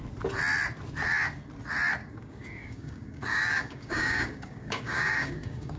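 Crow cawing: three calls about half a second apart, a pause, then three more.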